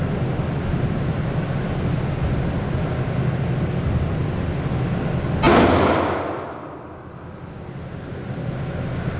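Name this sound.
pistol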